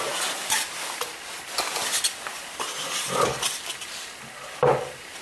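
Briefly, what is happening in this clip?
Handling noise as a block of foamboard is slid and turned across a wooden worktable through a hot-wire foam cutter: rubbing and scraping with irregular knocks and clicks.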